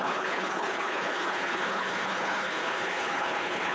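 Heavy lorry's diesel engine idling steadily, a constant low hum, with voices in the background.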